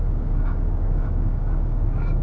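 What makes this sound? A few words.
dog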